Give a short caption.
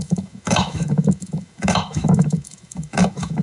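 Kitchen knife chopping garlic cloves on a cutting board.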